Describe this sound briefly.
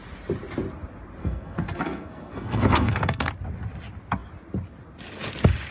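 Rummaging by hand in a dumpster: bagged bread loaves and plastic sacks rustling and being shifted, with irregular knocks and thuds against the bin.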